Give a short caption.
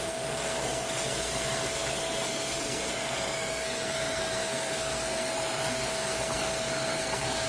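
Shark vacuum running with its crevice tool sucking up a pile of sequins and confetti from carpet: a steady motor whine with one constant tone, and a crunchy crackle of pieces being drawn up the tool.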